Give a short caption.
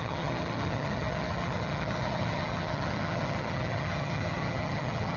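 Caterpillar 936F wheel loader's diesel engine running under load, its engine note shifting up and down in pitch a few times as it drives.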